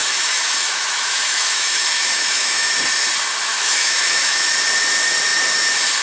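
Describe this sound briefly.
Milling machine running and cutting holes in a PVC part: a steady high whine and hiss from the spindle, with the cutting sound swelling and easing at irregular intervals as the tool works into the plastic.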